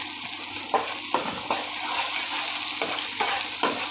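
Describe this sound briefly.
Beaten eggs sizzling in hot oil in a frying pan while a spatula scrapes and taps against the pan at irregular intervals, stirring and breaking the half-cooked egg into scrambled pieces.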